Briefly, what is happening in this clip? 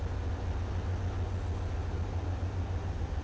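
Tugboat's diesel engine running steadily while the tug works on a towline, heard as a loud, heavy low rumble. The camera's mount shakes with the hull, so the vibration drowns out detail.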